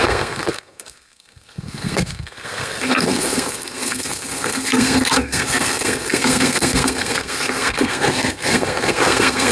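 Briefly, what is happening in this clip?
Rummaging through a tangle of snow-covered steel cable snares in a wooden box: cable rattling and scraping, snow crunching, with scattered sharp clicks.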